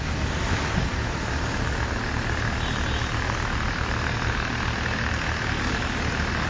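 Steady vehicle engine hum and road noise, heard from inside a moving vehicle.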